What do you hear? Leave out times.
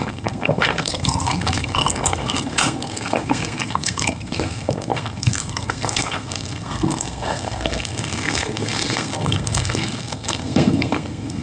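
Close-miked mouth sounds of a man biting into and chewing a whole combination pizza rolled up into a log: a steady run of short, sharp bites and chewing clicks.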